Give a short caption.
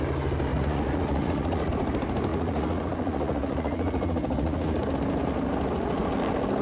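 Helicopter taking off: engine and rotor running loud and steady, with a rapid beat of the blades.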